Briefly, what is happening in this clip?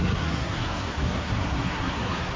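Ocean surf breaking on a sandy beach: a steady, even rush of noise with a low, fluctuating rumble underneath.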